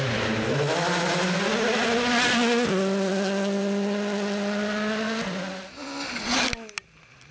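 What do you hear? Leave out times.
World Rally Cars' turbocharged four-cylinder engines at full throttle on a gravel stage.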